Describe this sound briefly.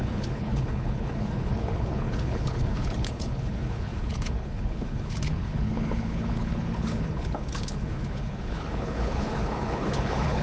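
Car engine and road noise from a vehicle driving, the engine's pitch rising and falling a few times, with scattered sharp clicks.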